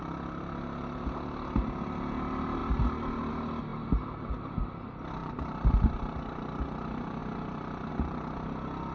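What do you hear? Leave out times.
Go-kart engine running continuously, its pitch rising and falling slowly as speed changes.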